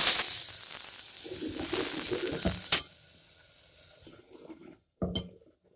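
Wet ground coconut masala paste poured into a hot aluminium pot of fried onion and tomato, sizzling loudly as it hits, the sizzle fading over the next few seconds. A sharp knock of the steel ladle on the pot about two and a half seconds in, then a few short scrapes and taps of the ladle stirring.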